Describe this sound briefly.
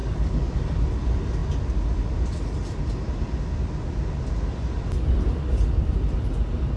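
Amtrak Acela train running, heard inside the passenger car.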